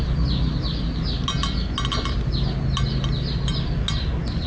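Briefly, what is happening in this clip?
Scattered small metallic clinks and clicks as nylon trimmer line is threaded through and tied onto a brush cutter's metal blade and cutter head, over a steady low background hum.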